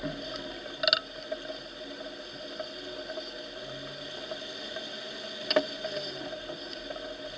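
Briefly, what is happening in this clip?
Off-road vehicle driving along a waterlogged, rutted forest track: a steady, muffled engine drone with water sloshing under the wheels, and a few sharp knocks as it goes over the ruts.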